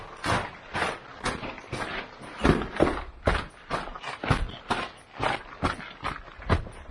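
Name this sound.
footsteps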